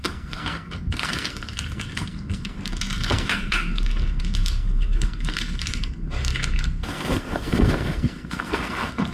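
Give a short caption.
Nylon fabric carriage of a pet stroller rustling and crinkling as it is handled and fitted onto the metal frame, with scattered knocks and clicks from the frame and fittings.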